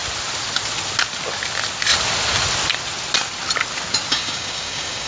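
Machete blade cutting into and prying apart the layers of a coconut palm heart: a few sharp cracks, the loudest about a second in and again about three seconds in, with lighter clicks and snaps between.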